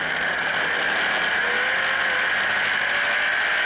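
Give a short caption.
Race car engine running at racing speed, its pitch rising and falling through the corners, heard from a camera on the car's hood under a strong steady rushing noise.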